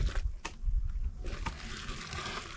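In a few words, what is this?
livestock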